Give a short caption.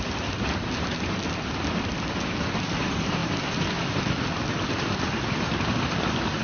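Heavy hailstorm with rain: large, baseball-size hailstones pelting the ground and the metal barn roof in a dense, steady clatter of impacts.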